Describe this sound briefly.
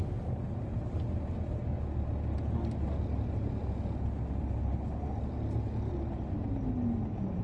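Cabin sound aboard a 2007 MCI D4500CL coach: its Caterpillar C13 diesel engine and road noise as a steady low rumble.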